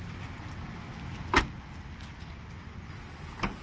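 Car doors of a Kia Picanto being shut: a loud thud about one and a half seconds in and a lighter one about two seconds later, over a steady low background rumble.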